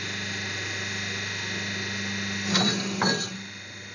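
Hydraulic double-die paper plate making machine running with a steady hum, with two knocks about half a second apart a little under three seconds in.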